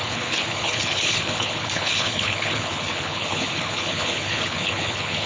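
Oil sizzling softly in a kuzhi paniyaram pan as ragi paniyarams are turned over with a wooden spoon, with a few light taps in the first couple of seconds.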